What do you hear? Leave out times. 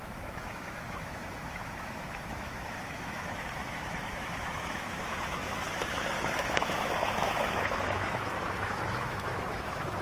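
Shallow water running down a narrow stone-lined channel.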